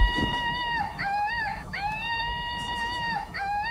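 Monkey hand puppet toy playing its built-in sound: a high, steady note held for over a second, then a short note that bends upward. The pair plays twice.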